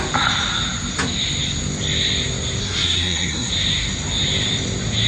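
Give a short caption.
Evening insect chorus.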